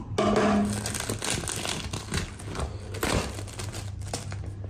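Clear plastic shrink wrap being pulled off a phone's cardboard box and crumpled in the hand: a run of crinkling crackles starting about half a second in, with one sharp, louder crack a little past three seconds.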